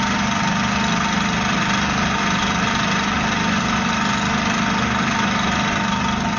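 Portable refrigerant recovery machine's compressor running steadily with an even hum, set to recover and pulling refrigerant out of a refrigeration system.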